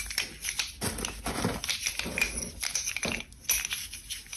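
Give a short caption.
Hands crushing and crumbling chalk, pressed blocks of reformed gym chalk mixed with school chalk sticks. It is a continuous run of crunching and crackling.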